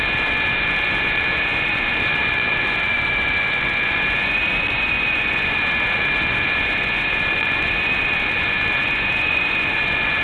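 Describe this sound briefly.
Syma S033G RC helicopter's electric motors and rotor blades running steadily in flight, heard close up through its onboard camera: a loud, even whine with two high tones that drift slightly in pitch, over a rushing hiss.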